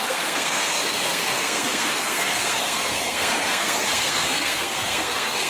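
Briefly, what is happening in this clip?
Steady rushing of a shallow, fast-flowing stream.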